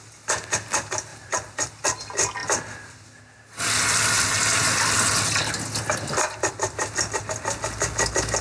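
Kitchen sink tap turned on about four seconds in, water running hard into a metal bowl as it is rinsed. A run of sharp clicks and clinks comes before the water starts and goes on under it.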